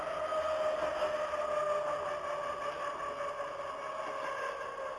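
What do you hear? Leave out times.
Hamburg U-Bahn DT3-E train heard from just behind the driver's cab.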